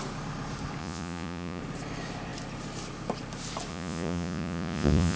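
Narrowboat engine idling with a steady low hum, and a sharp thump about four and a half seconds in.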